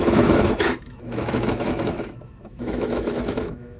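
Domestic electric sewing machine stitching in three short runs of about a second each, stopping briefly between them; the first run is the loudest.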